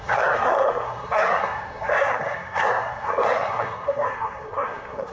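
Dog barking in a shelter kennel: a run of about six barks over three and a half seconds, then fainter ones.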